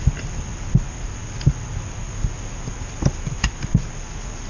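Irregular soft thumps and a few light clicks as an automatic transmission's aluminium valve body and its small parts are handled and set down on a towel-covered workbench, about seven knocks in all, the loudest about a second in and near the end.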